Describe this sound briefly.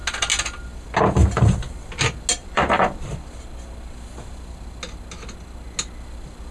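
Scattered metal clicks and knocks of a Makita angle grinder being handled on a wooden workbench.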